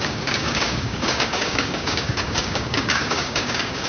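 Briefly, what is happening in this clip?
Heavy rain with small hail pelting a tiled roof and a hard patio floor, a dense, steady patter of countless hits.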